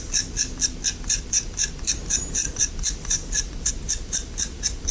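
Fiberglass pen scrubbing corrosion off the metal pins of an Amiga's Gary chip. It makes faint, quick, even scratching strokes, a little over four a second.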